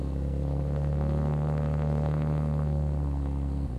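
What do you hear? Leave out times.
2023 Nissan Z's 3.0-litre twin-turbo V6, breathing through catless downpipes and a Fast Intentions TDX-style X-pipe catback, idling fast just after starting.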